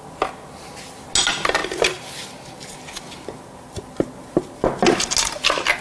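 Metal tools and a cylinder head clinking and knocking as the head is worked loose and lifted off a Cadillac Northstar aluminium V8 block. A cluster of sharp, ringing clinks comes about a second in, and several more sharp knocks come near the end.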